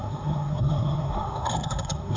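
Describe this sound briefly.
Blue tit moving about inside a wooden nest box, scratching and rustling the moss-and-grass nest lining in scattered bursts of scraping and clicks, over a steady low hum.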